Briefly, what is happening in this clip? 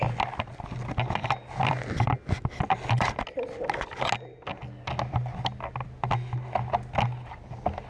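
Many irregular sharp knocks and clicks inside a steel shipping container.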